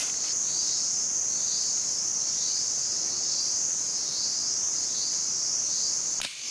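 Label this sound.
knife on wood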